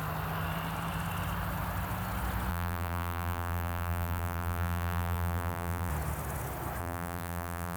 a bird in the trees which chirp was rather spacey. +swarms of crickets + heavy traffic
Poznan, Poland